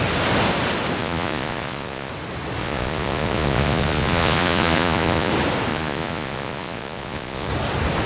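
Ocean surf surging into a narrow rock channel at a blowhole and bursting up as spray, a rushing wash of water. It swells and ebbs three times, loudest around the middle.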